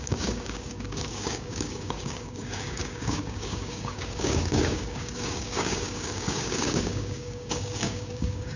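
Plastic air-cushion packing pillows crinkling and rustling in irregular crackly bursts as they are handled and pulled out of a cardboard box.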